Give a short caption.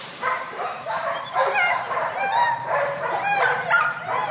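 Young golden retriever whining and yipping, a run of high cries that bend up and down in pitch.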